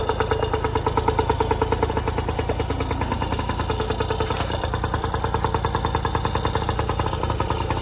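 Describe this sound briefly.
Yamaha PW50 mini dirt bike's 49cc two-stroke single-cylinder engine running as the bike is ridden along, its note rising and falling a little with the throttle.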